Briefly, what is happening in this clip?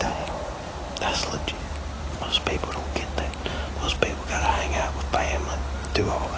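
A man whispering close to the microphone, with soft mouth clicks between words.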